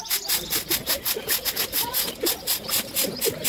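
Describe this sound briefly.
Straw hand broom sweeping a brick-paved floor.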